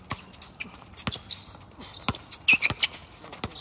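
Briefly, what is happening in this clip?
Basketball bouncing on an outdoor asphalt court.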